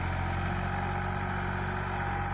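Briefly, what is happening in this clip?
Massey Ferguson 260 tractor's three-cylinder diesel engine running steadily under load while pulling an eleven-tine cultivator through soil.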